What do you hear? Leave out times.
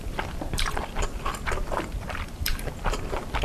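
Close-up chewing and mouth sounds of a person eating jajangmyeon made with glass noodles, pork and sliced green chilies, with many crisp crunches and wet clicks.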